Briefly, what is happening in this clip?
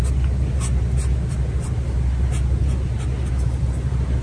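Foam brush dabbing and stroking paint onto a wooden board: faint, irregular scratchy strokes over a steady low hum.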